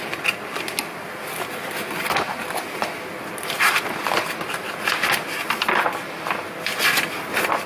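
Pages of a handwritten recipe book being turned by hand: a run of irregular paper rustles, swishes and light flaps.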